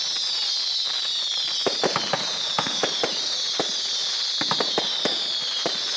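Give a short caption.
Ground fireworks set piece going off: a dense, continuous run of overlapping falling whistles, with crackling and pops throughout.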